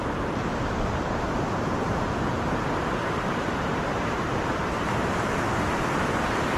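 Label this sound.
car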